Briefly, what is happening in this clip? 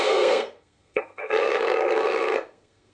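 Amplified scratchy rasping picked up by a salvaged smoke-alarm piezo transducer wired to an audio amplifier, as sandpaper is rubbed along its edge.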